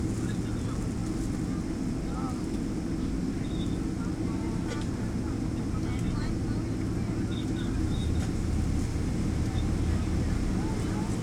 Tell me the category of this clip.
Soundscapes > Other